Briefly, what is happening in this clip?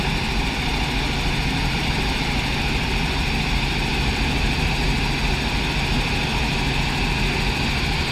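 Robinson light helicopter in cruising flight, heard inside the cabin: the steady noise of the engine and rotors, with a constant low hum and a steady high whine.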